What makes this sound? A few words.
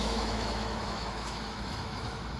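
dump truck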